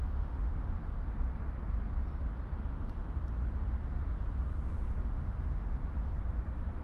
wasteland by train tracks. Passing train. ambience. Soundfield Mic (ORTF decode from Bformat) Binckhorst Mapping Project
Komeetweg, Laak, The Netherlands, 28 February, 12:35